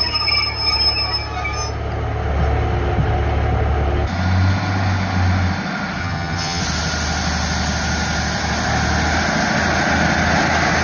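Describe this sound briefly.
Diesel multiple unit pulling into a station.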